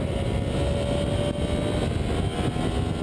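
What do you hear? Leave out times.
Onboard sound of a 2009 Yamaha R1's crossplane inline-four engine being ridden hard: the engine note falls as it slows for corners and climbs again as it accelerates out, several times over, under steady wind rush.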